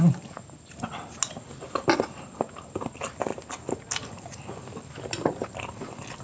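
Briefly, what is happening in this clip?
Close-miked chewing of quail balut, with many sharp wet clicks and crunches from the mouth.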